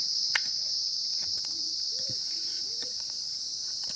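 Steady, high-pitched chorus of insects, such as crickets, shrilling continuously, with a few faint distant children's voices and a single sharp click about half a second in.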